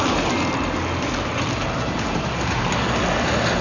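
Steady, loud rushing noise of wind on the microphone and tyres hissing on wet road from a bicycle being ridden in the rain, with a low rumble throughout.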